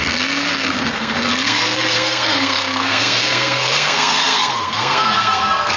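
Mega mud truck's engine revving hard under varying throttle, its pitch swooping up and down, with a few quick rev dips near the end.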